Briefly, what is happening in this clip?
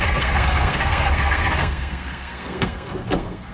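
Shelby Daytona's engine being cranked on the starter without catching: a hard start after three months of sitting. There is a long crank.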